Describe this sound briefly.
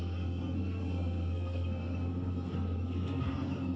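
Zoomlion hydraulic excavator's diesel engine running steadily under working load, heard from inside the cab as the arm and bucket level dirt, with a few brief scrapes and knocks from the bucket against the ground.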